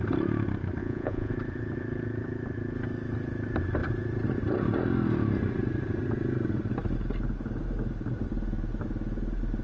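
A 125 cc pitbike engine running and revving. The revs surge about four to five seconds in, then settle to a steady run. A few short sharp knocks are heard along the way.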